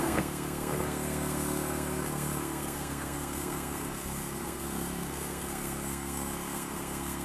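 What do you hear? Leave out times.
ATV engine running while being ridden, the note shifting with the throttle.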